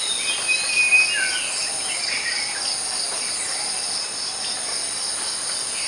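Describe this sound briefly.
Birds calling in scattered short whistled notes and quick downward-sliding calls over a steady high-pitched insect drone with a fast pulse.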